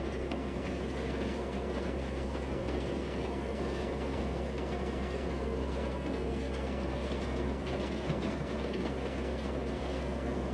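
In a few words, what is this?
hay rake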